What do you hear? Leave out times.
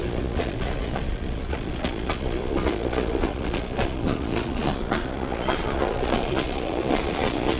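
Train running steadily, heard from inside a carriage: continuous rumble with the clickety-clack of the wheels on the rail joints.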